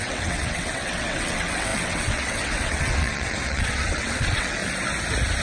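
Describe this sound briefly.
Wind buffeting the phone's microphone: a steady rushing noise with an unsteady low rumble.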